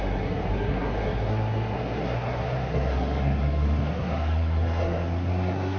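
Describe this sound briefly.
Cupra Leon ST 290's turbocharged 2.0-litre four-cylinder, with a modified stock exhaust and an aftermarket VWR intake, pulling at full load on a rolling-road dyno.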